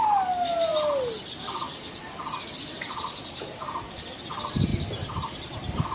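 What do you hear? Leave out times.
Birds calling: high, rapid chirping chatter of baya weavers.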